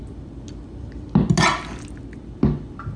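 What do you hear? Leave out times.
A metal serving spoon scooping creamy penne in a stone-coated frying pan, knocking and scraping against the pan.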